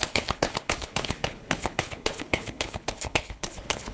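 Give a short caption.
A deck of Lenormand cards shuffled by hand: long runs of rapid, soft card flicks.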